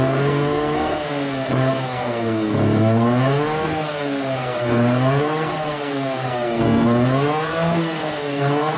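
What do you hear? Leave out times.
Small two-stroke scooter engine started through its new, very long homemade welded exhaust.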